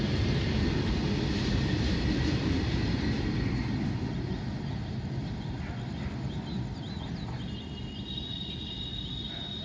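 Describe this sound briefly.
Goods train of covered box wagons rolling past, a steady rumble of wheels on rails.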